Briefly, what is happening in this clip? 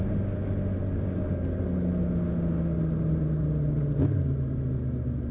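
Motorcycle engine under way.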